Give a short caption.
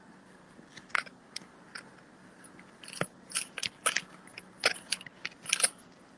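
Irregular small clicks and rustles from a smartphone handled close to its microphone.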